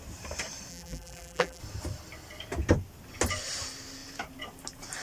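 Scattered light knocks and clicks at irregular times, the loudest about three seconds in: footsteps and handling noise of someone walking with a phone through a small yacht cabin. A faint steady hum comes in about four seconds in.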